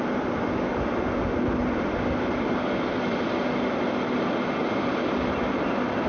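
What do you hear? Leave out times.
Heavy diesel machinery running steadily, with a constant hum.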